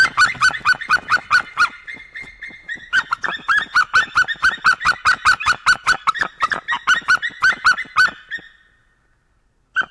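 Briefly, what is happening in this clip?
White-tailed eagles calling at the nest.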